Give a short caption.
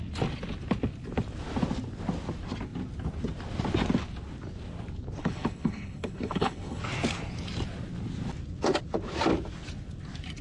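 Irregular knocks, clicks and rustles of fishing gear being handled on a plastic sit-on-top kayak.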